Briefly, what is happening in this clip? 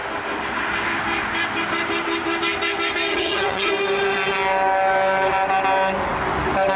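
Road traffic of trucks and cars passing, with vehicle horns honking.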